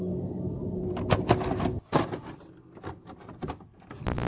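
Irregular crackling clicks of a video glitch, dense and loud for about a second, then sparser and fainter. A little past four seconds in, steady tape hiss with a low hum cuts in suddenly.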